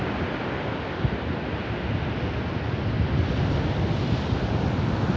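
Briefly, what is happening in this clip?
A dog digging fast in loose soil with its front paws: a steady, continuous scratching and scraping of earth.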